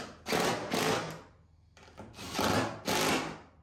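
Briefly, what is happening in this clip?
DeWalt cordless driver run in about ten short bursts, turning the bolts in the mounting bracket of a golf-cart seat bottom.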